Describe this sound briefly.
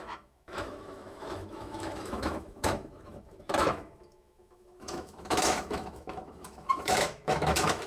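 Metal parts of an antique mechanical horse racing game being handled and taken apart: clattering and clinking of cast-metal fence railings and fittings, with several sharp knocks.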